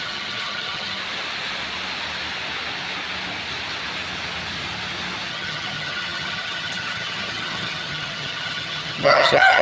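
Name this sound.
rooster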